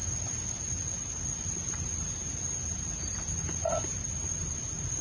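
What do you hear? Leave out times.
Steady, high-pitched chorus of insects, with a few light clicks of a spoon against the cup scattered through it.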